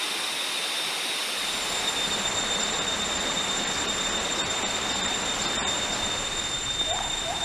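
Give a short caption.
Rainforest insect chorus: a steady hiss with an even, high-pitched whine.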